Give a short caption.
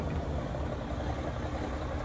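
Diesel engine of an MAN TGS 8x8 trial truck running steadily as the truck crawls slowly through a rough dirt off-road section, with a few brief clicks or knocks.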